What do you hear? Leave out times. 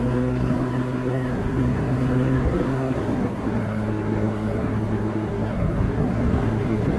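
Motorcycle engine heard from the rider's seat over wind noise.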